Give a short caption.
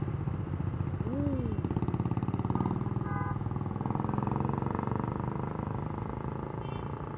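Motor scooter engine running with road noise in city traffic.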